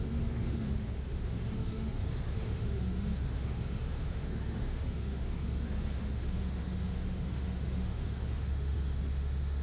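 Inside a car driving on a wet road in heavy rain: a steady low engine and road rumble under a hiss of rain and tyre spray. The hiss grows brighter from about one and a half seconds in until near the end.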